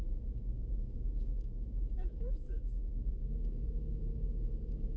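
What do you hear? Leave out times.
A car driving along a country road, heard from inside the cabin: a loud, steady low rumble of road and engine noise.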